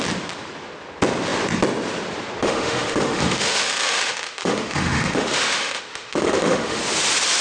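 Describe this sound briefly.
A 30 mm firework cake firing its last shots.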